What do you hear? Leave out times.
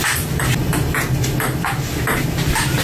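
Table tennis rallies.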